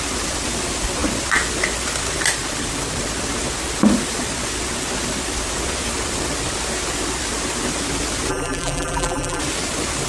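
Steady room hiss with three brief soft clicks, about one and a half, two and a half and four seconds in; the last is the loudest.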